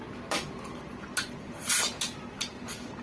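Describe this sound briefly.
Close-up eating sounds: a man chewing a handful of rice with wet mouth clicks and lip smacks, a dozen or so irregular clicks.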